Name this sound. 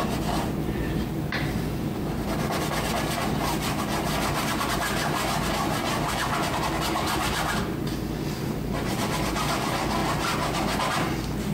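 paintbrush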